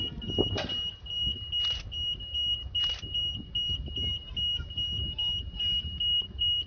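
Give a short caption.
Railway level-crossing warning alarm beeping in a rapid, even, high-pitched pulse, over a steady low rumble, with a few sharp clicks.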